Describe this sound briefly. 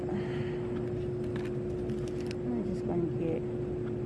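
Store background: a steady hum with a low rumble, faint voices, and a few light clicks and plastic rustles as packs of chicken are handled.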